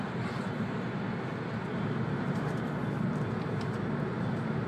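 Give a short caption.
Interior running noise of an E2-series Shinkansen travelling at speed.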